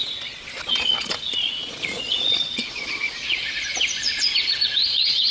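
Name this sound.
nature ambience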